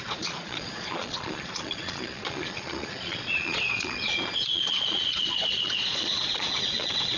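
Close-up wet chewing and lip-smacking of someone eating a mouthful of food, with many small clicks. From about three seconds in, a bird sings a high, rapid trill for about four seconds, louder than the chewing.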